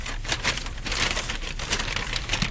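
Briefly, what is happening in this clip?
Paper takeout bag and food wrappers rustling and crinkling as they are rummaged through, many small crackles.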